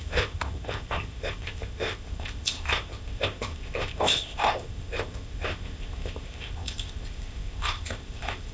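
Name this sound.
chewing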